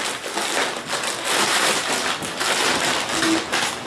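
Clear plastic bag crinkling and rustling as it is handled, in uneven surges.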